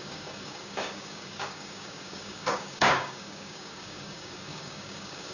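Cubed cheeses being added to a pan of cooking spinach: four short knocks, the last the loudest, over a steady hiss from the pan.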